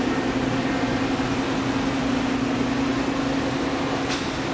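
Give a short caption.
Steady electrical and mechanical hum of a powered-up Tree VMC 1050 CNC vertical machining center idling, with one strong low tone over a broad whir.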